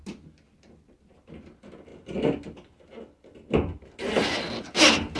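DeWalt cordless driver run in short bursts, driving a screw for a plastic doorstop into the aluminium top track of a sliding shower door. Faint clicks at first, then the bursts grow louder over the last two seconds.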